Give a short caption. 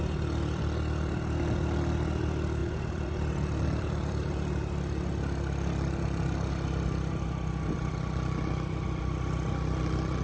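Small motorcycle engines running at a steady cruising speed, with a constant low rumble of wind and road noise from riding along.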